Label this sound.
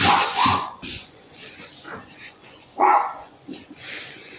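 frying oil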